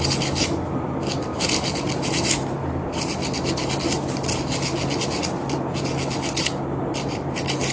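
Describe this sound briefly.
Sandpaper rubbed quickly back and forth over a relay's contacts to scour off built-up dirt.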